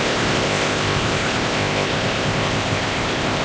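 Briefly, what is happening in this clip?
Waterfall and white-water stream rushing at close range: a loud, steady, even noise with no pauses.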